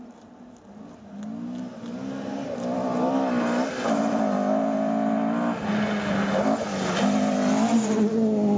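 Rally car on a gravel stage, its engine note growing louder as it approaches and rising and falling in pitch several times, loudest as it passes close near the end.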